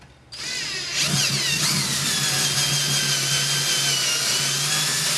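Electric drill with a twist bit, enlarging a hole in an accordion's body. The motor starts about half a second in and gets louder a moment later, its whine falling in pitch as the bit bites. It then runs steadily.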